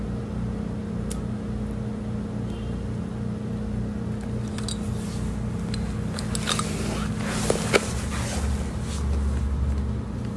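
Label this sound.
beads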